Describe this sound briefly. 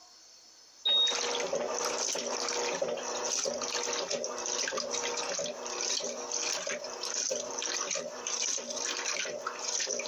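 Electrolux 12 kg top-load washing machine agitating a load of bedsheets on its turbo setting.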